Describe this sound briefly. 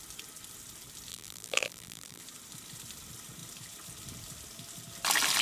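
Several sounds in turn.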